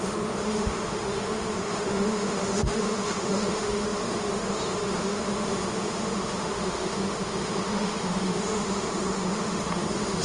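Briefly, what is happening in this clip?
Honey bee colony buzzing on its exposed comb.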